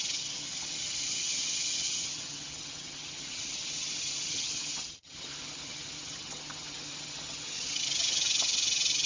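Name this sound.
ambient noise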